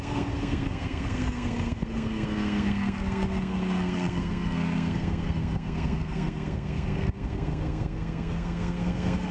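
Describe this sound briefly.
Honda CBR900RR's inline four-cylinder engine heard from on board while riding on track.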